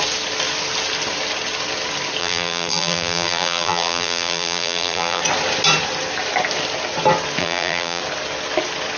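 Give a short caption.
Chicken and freshly added okra frying in oil in a metal pot with a steady sizzle, while a metal spoon stirs and now and then knocks sharply against the pot's sides.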